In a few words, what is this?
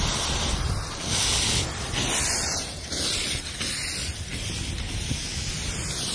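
steam locomotive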